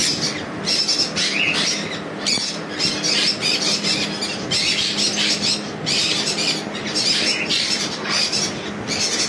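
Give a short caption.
A flock of sun conures screeching, with many short, shrill squawks in quick succession and overlapping. A low steady hum lies underneath.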